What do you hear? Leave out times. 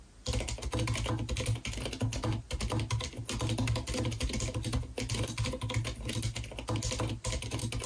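Filco Minila-R mechanical keyboard with lubed silent red switches and PBT keycaps, typed on fast and without a break, about 95 words a minute: a quiet, dense stream of soft keystrokes.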